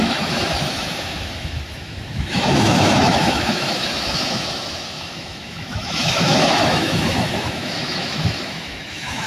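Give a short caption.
Small freshwater waves from Lake Huron breaking and washing up a sandy beach.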